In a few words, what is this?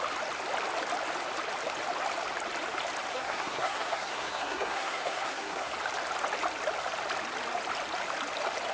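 stream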